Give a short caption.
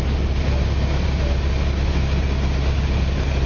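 Light aircraft's piston engine and propeller droning steadily, heard inside the cabin.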